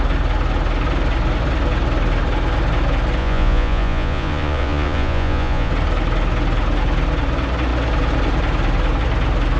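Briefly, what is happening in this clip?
Fishing boat's engine running steadily at close range, a loud, even drone that does not change.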